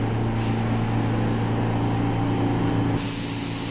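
R46 subway train standing at a station, its equipment giving a steady low hum with a higher tone above it. About three seconds in the hum cuts out and a steady hiss takes over.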